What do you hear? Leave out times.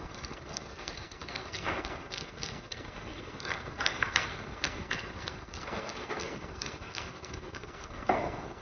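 Kitchen knife scraping the scales off a whole fish on a plastic cutting board: irregular short scraping strokes and clicks.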